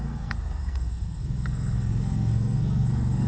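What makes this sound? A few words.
rumble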